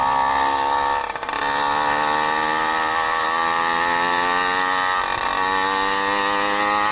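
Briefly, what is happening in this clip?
Small two-stroke engine of a motorized bicycle running under way.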